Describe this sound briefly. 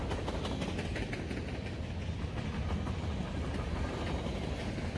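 Freight cars rolling past close by: a steady rumble of steel wheels on rail with a continuous clickety-clack over the rail joints as coil cars, a tank car and covered hoppers go by.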